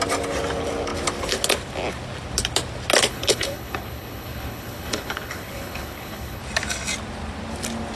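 Metal spatula clinking and scraping against a frying pan as a fried fish is lifted out: a quick run of sharp clinks in the first half, then only faint background.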